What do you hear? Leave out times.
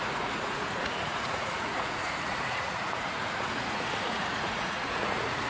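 Steady city street background noise, an even rumble and hiss.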